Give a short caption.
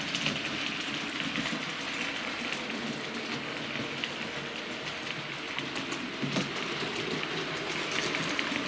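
Hornby OO gauge model of the Coronation class locomotive Sir William Stanier running along the track with its carriages: a steady whirring rush of the motor and wheels on the rails.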